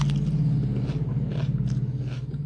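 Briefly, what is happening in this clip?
Close-up eating sounds of rice and curry eaten by hand: wet chewing, lip smacks and many small clicks.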